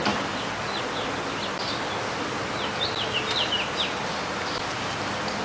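Small birds chirping: a run of short, quickly falling chirps, thickest about two and a half to three and a half seconds in, over a steady hiss. A single sharp click just after the start.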